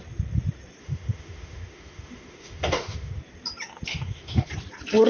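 Coffee-powder water boiling in an iron pan around freshly added grated potato, bubbling faintly with small pops and crackles. A single sharper knock about two and a half seconds in.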